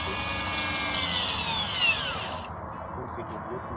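Cordless multivolt grinder-type tool fitted with a bracket slot-milling head, its motor and cutter whining and falling in pitch as it spins down, dying out about two and a half seconds in.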